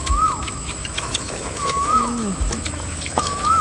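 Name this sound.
animal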